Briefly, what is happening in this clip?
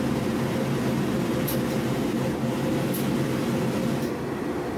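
Steady motor hum of a steam-ironing station, its steam generator and pressing table running.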